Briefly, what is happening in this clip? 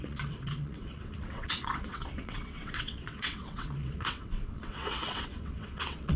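A person chewing and biting food close to the microphone, with dense wet mouth clicks and smacks.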